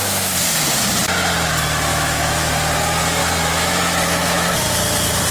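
LuAZ-969 off-roader's engine under load in mud, revving up and back down, then holding a steady high note. The engine sound changes abruptly twice.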